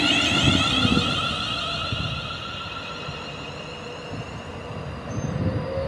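Electric trains running through the station: a London Northwestern Railway Class 350 Desiro unit beside the platform and an Avanti West Coast Class 390 Pendolino passing on a far line. A steady electric whine sits over the rumble of wheels on rail, and the rumble swells about half a second in and again near the end.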